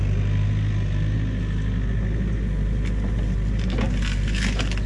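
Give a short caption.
New Holland Kobelco mini excavator's diesel engine running steadily, with the sticks and branches of a beaver dam cracking and snapping under its bucket.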